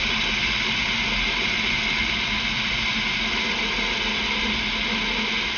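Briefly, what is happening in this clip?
Steady rush of air past a sailplane's cockpit canopy in gliding flight, even throughout, with a faint steady hum underneath.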